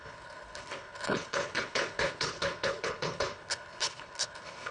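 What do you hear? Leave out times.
Flour being added to a stainless steel bowl on a kitchen scale: a quick run of about a dozen light taps.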